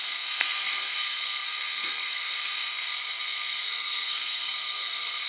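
Steady hiss of compressed air escaping from a rotary air-bearing test bed, with a few faint steady whining tones mixed in. A single light click about half a second in.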